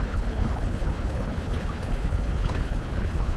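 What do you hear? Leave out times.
Steady rushing noise of falling water from the Shifen Waterfall, an even roar with no breaks.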